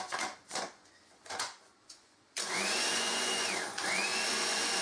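A few knocks, then a Braun food processor's motor starts about two and a half seconds in, running loud with a rising whine as it blends chickpeas, tahini and oil into hummus. Near the end the whine drops briefly and picks up again.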